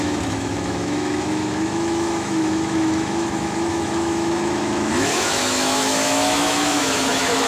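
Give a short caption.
Drag race car engines held at steady revs on the starting line.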